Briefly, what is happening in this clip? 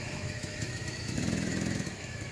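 Smittybilt X2O electric winch running under load with a steady whine while it pulls a Toyota Tacoma backward out of deep mud, mixed with engine noise.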